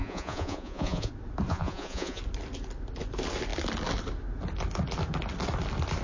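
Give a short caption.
Plastic packets crinkling and small items clicking and rattling against clear plastic storage boxes as they are handled and sorted by hand.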